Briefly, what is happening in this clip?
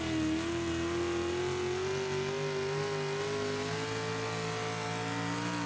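Hot rod pulling tractor's engine running flat out under load.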